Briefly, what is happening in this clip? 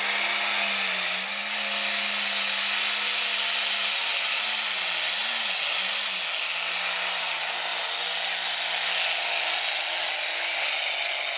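Modified John Deere 4450 pulling tractor's turbocharged diesel engine running flat out under heavy load as it drags a weight transfer sled. The sound is loud and steady.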